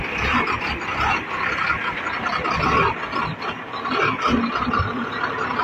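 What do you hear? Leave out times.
Heavily loaded Sinotruk HOWO 371 truck's diesel engine running as the truck labours through mud on a rough dirt road, an uneven low rumble mixed with rough noise.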